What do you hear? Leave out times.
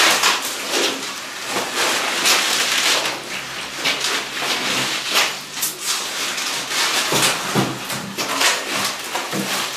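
Plastic packing wrap around a refrigerator rustling and crackling as it is handled and pressed into place.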